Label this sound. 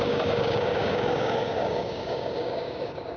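mini bike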